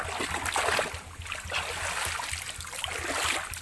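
Shallow stream water splashing and sloshing irregularly as a bamboo plunge-basket fish trap is worked by hand, with small knocks and splashes throughout and a louder splash near the end.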